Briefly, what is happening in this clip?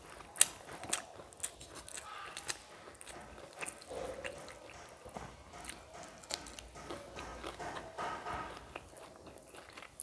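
Close, quiet eating sounds: fingers mixing soft basmati rice and cabbage ghonto on a steel plate, with chewing and scattered wet mouth clicks.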